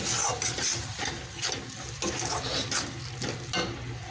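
Metal spatula stirring and scraping a thick tomato-and-spice masala around a metal kadai: a string of irregular scrapes and knocks against the pan.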